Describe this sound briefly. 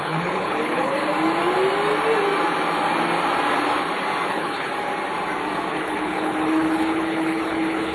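Dennis Lance bus with a Cummins 6CT engine and ZF 4HP500 automatic gearbox accelerating, with the gearbox's whine rising in pitch.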